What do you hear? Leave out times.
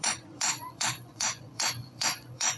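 Hand hammer striking the red-hot bit of a hatchet head on a steel anvil.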